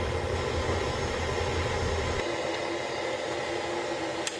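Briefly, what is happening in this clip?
KitchenAid tilt-head stand mixer running steadily, its flat beater creaming butter and sugar in the steel bowl.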